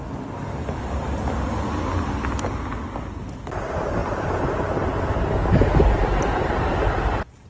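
Steady rumble and road noise of a moving vehicle, with a deep low drone under a broad hiss; the sound jumps abruptly about four seconds in and cuts out to a much quieter background near the end.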